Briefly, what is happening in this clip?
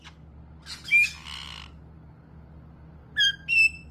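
Pet caiques screaming.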